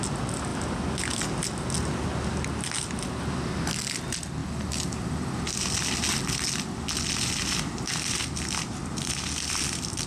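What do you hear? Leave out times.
Water and trapped air spitting out of the open end of a geothermal loop flush hose and splashing onto pavement, a steady rush broken by many irregular pops as air pockets are purged from the loop.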